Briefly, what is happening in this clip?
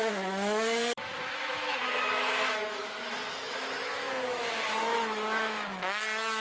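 Small rally cars passing one after another in cut-together clips, each engine revving up and falling back repeatedly through gear changes and corners. Citroën C2 rally cars through most of it, and a Peugeot 208 rally car in the last moment.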